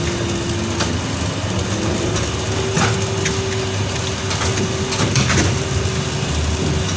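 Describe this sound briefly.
Ride inside a ZiU-682G trolleybus on the move.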